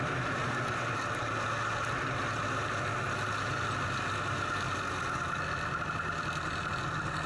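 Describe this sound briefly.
Snowmobile engine running steadily while riding, heard from on board the sled.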